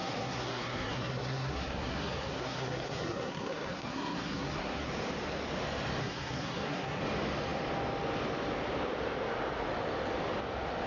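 A Boeing 777-300ER's twin GE90 turbofan engines running loud as the airliner rolls along the runway: a steady jet roar, with a steady whine that comes in about two-thirds of the way through.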